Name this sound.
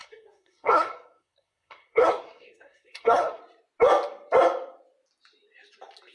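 dog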